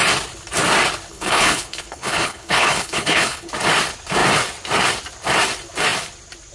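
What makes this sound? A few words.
scraping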